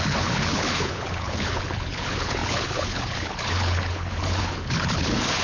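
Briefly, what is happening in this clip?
Water rushing and splashing along the side of a moving boat, with wind buffeting the microphone in gusts.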